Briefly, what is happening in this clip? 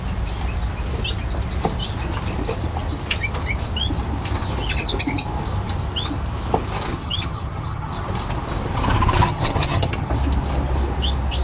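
Small aviary birds, finches and Bourke's parrots, giving short high chirps and calls scattered throughout, a few of them louder, over a steady low rumble.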